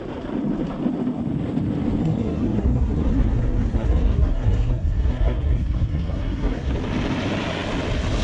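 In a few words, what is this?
snowboard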